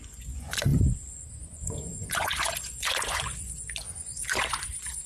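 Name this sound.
water splashing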